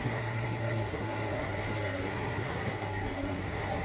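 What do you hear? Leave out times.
Ski-Doo snowmobile engine running steadily under way on a snow trail, with track and wind noise.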